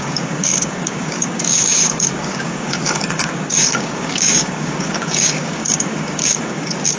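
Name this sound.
fish landing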